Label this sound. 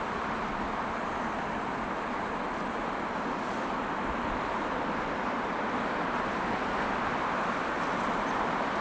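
traffic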